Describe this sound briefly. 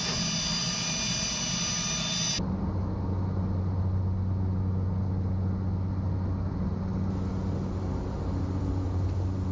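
Cessna 208 Caravan's single Pratt & Whitney PT6A turboprop and propeller running at climb power as heard in the cockpit.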